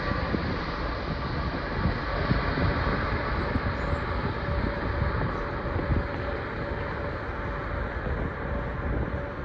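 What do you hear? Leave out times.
Boeing 777-200LR's two GE90 turbofans at takeoff thrust as the airliner rolls past and lifts off: loud jet engine noise with a whine that falls in pitch as it passes.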